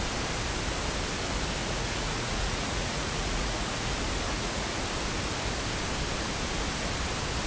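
Steady, even hiss of the recording's background noise, with no other sound standing out.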